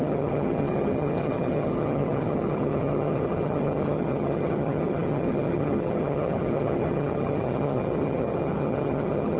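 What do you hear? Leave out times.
Cabin noise inside a Bombardier CRJ-200 regional jet in flight: a steady rush of airflow and rear-mounted GE CF34 turbofan engines, with a thin constant whine above it.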